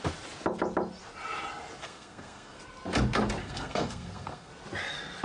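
Knocking on a door: a few raps about half a second in, then a second round of knocks about three seconds in.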